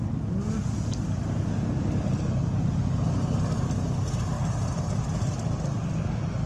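Steady low rumble of an engine running without let-up.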